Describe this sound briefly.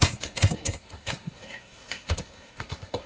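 Typing on a computer keyboard: irregular runs of quick key clicks broken by short pauses.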